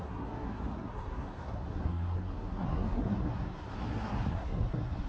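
Wind rumbling on the microphone over street traffic, gusting harder from about two and a half seconds in.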